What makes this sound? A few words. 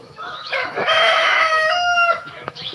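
rooster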